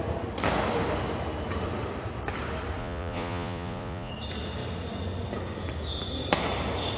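Badminton rally: rackets hitting the shuttlecock roughly once a second, each hit a sharp crack that echoes in the large hall. High squeaks from the players' shoes on the court floor come in the second half.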